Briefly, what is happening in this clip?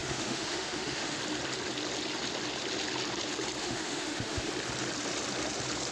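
Fast-flowing, foaming water rushing steadily past a concrete edge.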